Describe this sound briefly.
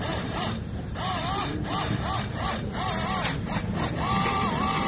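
Dental handpiece with a small wheel-shaped diamond bur grinding a rest seat into the canine of a stone cast. Its whine dips in pitch again and again as the bur bites into the stone and recovers between cuts.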